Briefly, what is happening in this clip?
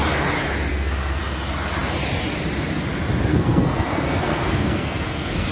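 Road traffic on a wet road: cars passing close by one after another, their tyres hissing on the wet asphalt, each pass swelling and fading, over a steady low rumble.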